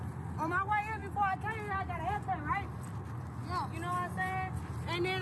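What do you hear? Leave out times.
Raised voices shouting and calling out excitedly with no clear words, some calls held long and high, over a steady low rumble.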